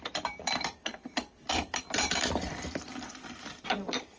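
Lime halves squeezed in a metal hand-held citrus press: a string of sharp metal clicks and clacks as the press is handled and worked.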